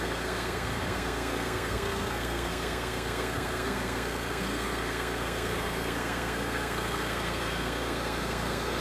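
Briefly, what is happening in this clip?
Gasoline engine of a portable bandsaw sawmill, a modified Harbor Freight mill, running steadily under load while its band blade cuts through a large elm log.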